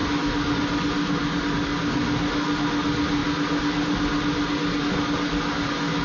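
Coin-operated car wash vacuum running steadily: a constant motor hum over an even rush of suction noise, with no change in pitch or level.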